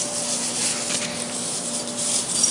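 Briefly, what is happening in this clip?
Pit bull puppies playing.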